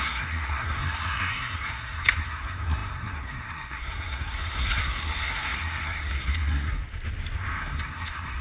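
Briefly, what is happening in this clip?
Strong wind buffeting the microphone, a steady low rumble over a rushing hiss that swells and fades, during kite skiing in storm-force wind.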